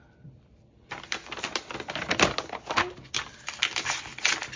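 Packaging being handled on a table: a quick, dense run of crinkles and light clicks that starts about half a second in.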